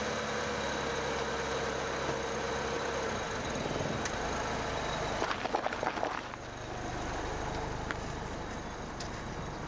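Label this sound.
car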